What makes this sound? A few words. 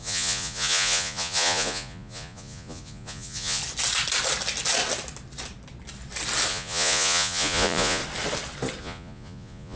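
card pack wrapper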